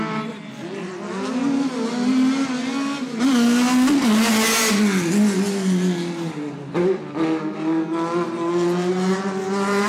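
A car engine running hard on a race circuit, its pitch wavering up and down as it is driven, with a loud burst of tyre squeal about three and a half to five and a half seconds in.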